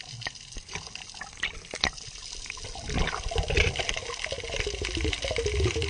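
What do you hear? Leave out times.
Underwater sound picked up by a camera in its waterproof housing: a steady watery hiss scattered with sharp clicks and crackles.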